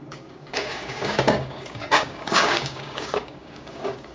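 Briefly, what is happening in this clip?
Cardboard box being handled and opened, its flaps and sides rubbing and scraping, with several light knocks as the filament spool inside is moved.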